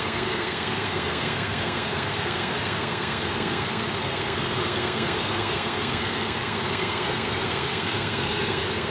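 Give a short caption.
A Claas combine harvester running while unloading grain through its auger, a steady mechanical din.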